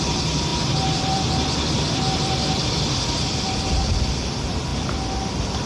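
Steady outdoor ambience: a high, even hiss of insects chirring in the surrounding trees over a low rumble of distant town traffic, with a faint tone that comes and goes.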